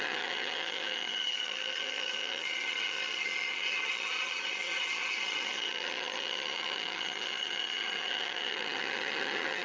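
Circular saw on a Pro-Cut 50 sliding saw guide running at full speed as it is pushed through a clamped panel, a steady motor whine with the rasp of the blade cutting.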